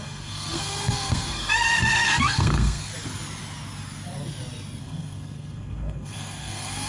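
Electric drill worked into a wooden chair frame. About two seconds in the motor gives a short wavering whine with a few knocks, over a steady hiss that breaks off briefly near the end.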